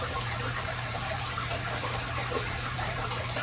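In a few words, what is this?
aquarium water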